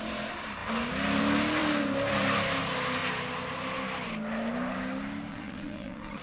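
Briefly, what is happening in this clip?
Drift car engine at high revs, its pitch rising and falling as the throttle is worked through the slide, with the tyres squealing.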